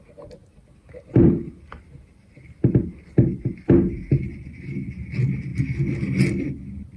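Clicks and knocks of a rifle bolt's metal parts as the firing-pin assembly is unscrewed from the bolt body using a small pin tool. A sharp click about a second in is the loudest, then a run of lighter clicks and knocks, then a faint steady sound near the end as the threads turn.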